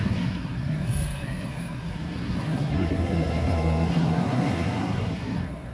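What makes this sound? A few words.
school bus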